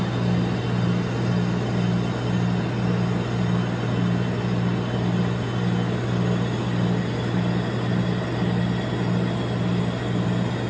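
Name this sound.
hum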